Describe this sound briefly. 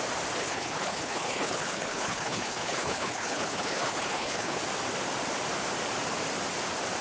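River rapids: white water rushing over rocks and small ledges, a steady loud wash of water.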